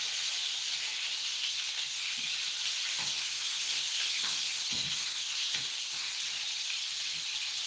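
Chicken pieces frying in hot oil: a steady, dense sizzle.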